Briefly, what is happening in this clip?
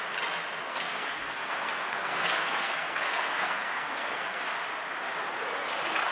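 Ice hockey play in an indoor rink: a steady scraping of skate blades on the ice, broken by frequent sharp clacks and knocks of sticks and puck.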